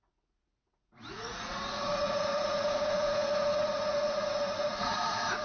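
Mastervac 30-litre (8 US gallon) wet/dry shop vacuum switched on about a second in. Its motor spins up with a rising whine and settles into a loud, steady whine over a rush of air, with a brief click near the end.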